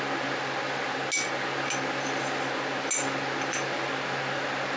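Steel transmission gears of a Toro Powershift 824 snow thrower clinking against the steel shaft and each other as they are handled for reassembly: two pairs of short metallic clinks, each with a brief ring, a louder clink followed by a softer one. A low steady hum runs under them.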